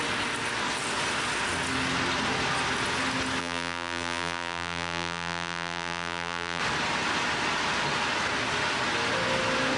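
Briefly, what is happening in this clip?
Steady running noise of a metal lathe turning a small piston.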